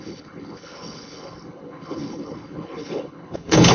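Marker pen drawn along a steel leaf-spring blade in two long strokes, a soft hissing scratch. Near the end, a brief, much louder rubbing noise.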